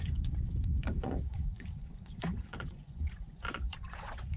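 Low steady rumble of wind and water around a small boat, with scattered light knocks and clicks from a handline and squid jig being handled in the hull.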